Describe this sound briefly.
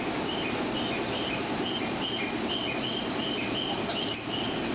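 Steady rumble of electric trains at a station platform.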